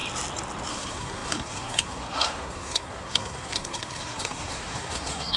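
People eating barbecued meat off the bone with their hands: scattered chewing, lip-smacking and finger-sucking clicks over a steady background hum, with a short high bird chirp near the start and again near the end.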